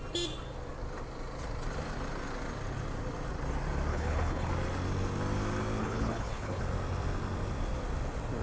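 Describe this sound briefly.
Motorcycle engine running under way in town traffic, with steady wind rush on the microphone.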